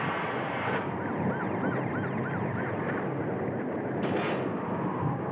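Loud, steady roar of tornado wind. A siren-like tone rises and falls about three times a second, starting about a second in and fading out after about four seconds.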